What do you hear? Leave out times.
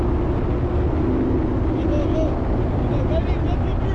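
A V8 performance car with a 10-speed automatic accelerating hard at full throttle, its engine pitch climbing through the gears as speed builds from about 60 to over 130 mph. It is heard from inside the car under heavy wind and road noise.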